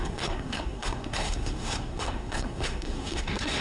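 A tarot deck being shuffled by hand: a faint, quick run of soft card clicks and flicks, several a second.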